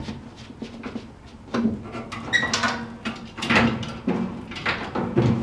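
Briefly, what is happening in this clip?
Machinery at work: a run of irregular clunks and knocks over a faint steady hum.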